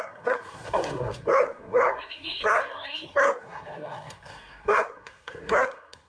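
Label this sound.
dog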